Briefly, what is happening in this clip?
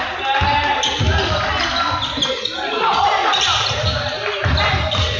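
A basketball being dribbled on a hardwood gym floor, a thud every so often, under players' and coaches' shouts echoing in a large sports hall.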